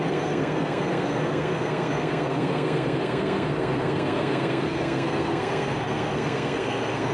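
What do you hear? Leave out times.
Diesel railcars' engines idling steadily close by.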